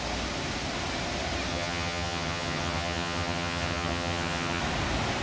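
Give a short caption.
Steady rush of falling water from a park's stepped cascade and fountain, growing gradually louder.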